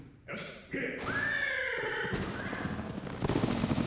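Episode soundtrack: a horse whinnies about a second in, a bending, pitched call lasting about a second, followed by a steady rushing hiss through the last couple of seconds.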